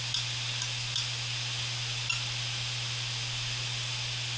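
Opened hard disk drive running with its cover off: a steady low hum and a high hiss from the spinning platter. Three sharp clicks come from the drive as the head arm is handled, the loudest about two seconds in.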